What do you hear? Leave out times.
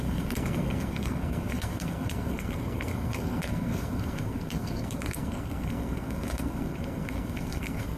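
Prairie dogs gnawing dry, uncooked instant ramen noodles: faint, irregular crunching with many quick sharp clicks as the brittle noodles snap between their teeth.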